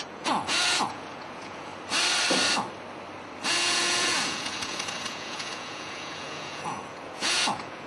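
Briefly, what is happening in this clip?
RAD 2000 pneumatic torque multiplier running in several short bursts of air-motor whine and exhaust hiss.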